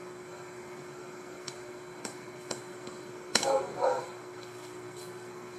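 Metal fork clicking and scraping on a ceramic dinner plate: a few light clicks, then a sharper click about three and a half seconds in, followed at once by two short voiced sounds. A steady low hum sits in the background.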